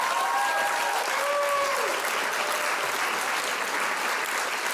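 Crowd applauding, with a few drawn-out cries over the clapping in the first two seconds. The applause eases off a little after that.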